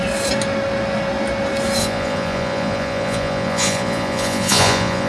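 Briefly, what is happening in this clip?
Steel tools and flat bar clanking on a steel fabrication table.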